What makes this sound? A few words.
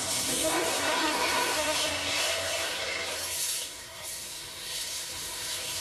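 freight train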